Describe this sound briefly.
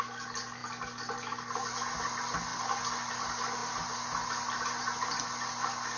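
A steady rushing noise like running water over a low electrical hum.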